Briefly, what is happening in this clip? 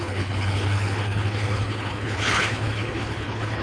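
Freight train hauled by diesel locomotive D-2351 running by with a steady low rumble.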